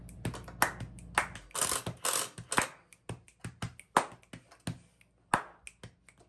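Cordless Bosch impact driver run in a series of short bursts, tightening bolts, among sharp metal clicks and clinks from the wrench and tool.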